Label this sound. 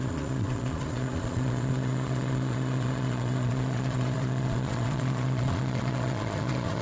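boat engine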